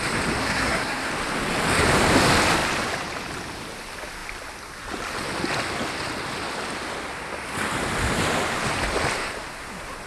San Juan Playa, Alicante, Spain - (04 BI) San Juan Beach
Binaural recording of waves at San Juan Beach.
Recorded with Soundman OKM on Zoom H2n
Comunitat Valenciana, España